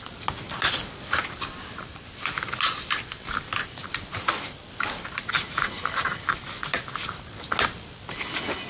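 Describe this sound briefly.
Irregular small clicks and taps of something being handled close to the microphone.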